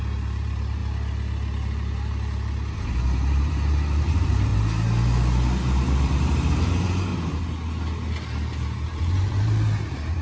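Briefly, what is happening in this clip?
Diesel engines of a heavy truck and a backhoe loader labouring as the loader pushes the loaded semi-trailer through mud.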